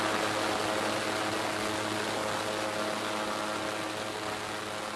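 Airboat's engine and air propeller running steadily under way, a low steady hum over a broad rushing noise, slowly getting quieter toward the end.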